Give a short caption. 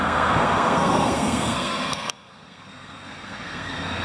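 Road traffic: a steady rush of passing vehicles, several of them swelling up and fading away one after another.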